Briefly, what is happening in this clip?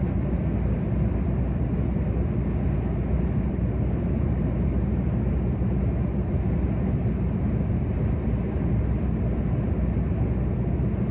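Steady road noise of a car driving at motorway speed: tyres rolling on asphalt with engine and wind noise.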